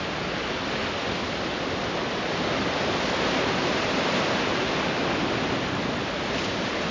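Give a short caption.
Ocean surf breaking and washing up a beach.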